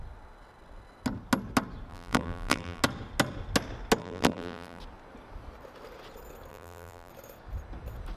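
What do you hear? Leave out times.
Claw hammer driving a nail to toenail the foot of a 2x4 brace down onto the wood floor.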